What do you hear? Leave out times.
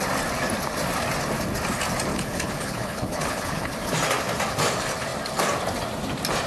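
John Deere 6110 tractor pulling an International Harvester 440 small square baler and a McConnel bale packer while baling straw, with the tractor engine and baler machinery running and occasional sharp knocks and clatter from the baler and packer.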